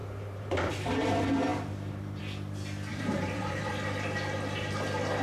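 Water rushing through an Electrolux EWF9042R7WB front-loading washing machine mid-cycle. A loud gush starts suddenly about half a second in, then settles into a steady rush of water that grows louder, over a low hum.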